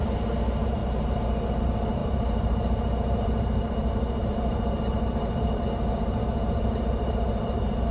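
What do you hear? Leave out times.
Steady engine and road rumble inside a moving vehicle's cabin.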